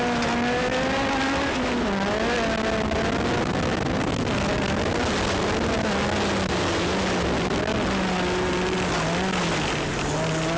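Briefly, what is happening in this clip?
Honda Civic Type R rally car's engine revving hard, its pitch rising and falling again and again with throttle and gear changes, over a constant rush of tyres and gravel on a loose stage.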